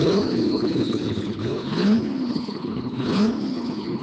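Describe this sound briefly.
Porsche 935 Kremer K3's twin-turbo flat-six revved repeatedly by hand at the throttle linkage.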